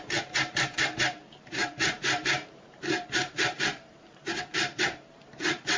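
A lemon's peel being grated on the fine side of a stainless-steel box grater for zest: quick rasping strokes, about four a second, in short runs with brief pauses between.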